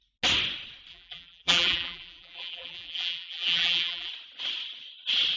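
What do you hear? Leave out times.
Glass showroom door being smashed in.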